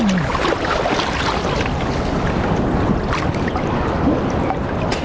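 Choppy seawater sloshing and splashing around people wading chest-deep, with wind buffeting the microphone and a few sharper splashes. A short falling voice sound comes just after the start.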